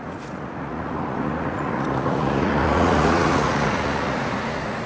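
A car driving past: its engine and tyre noise swells to a peak about three seconds in, then fades away.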